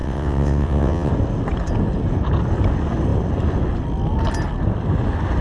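Wind buffeting the microphone and bicycle tyres running fast over a packed dirt track, with a few sharp clicks and rattles from the bike.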